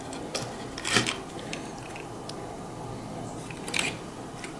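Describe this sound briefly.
Light plastic clicks and taps of a drone's shell and camera-module parts being handled by hand, a handful of them.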